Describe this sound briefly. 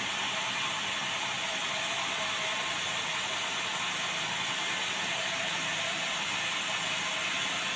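Band sawmill headrig sawing dry bengkirai (yellow balau) hardwood into a beam: a steady, continuous rasp and whine of the blade in the timber.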